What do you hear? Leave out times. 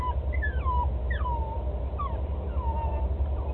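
A dog whining: many short, high whimpers, each sliding down in pitch, coming in quick irregular runs.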